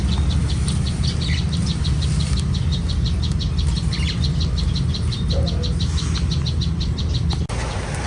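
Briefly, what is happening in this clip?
Insects chirping in a fast, even pulse, over a steady low rumble.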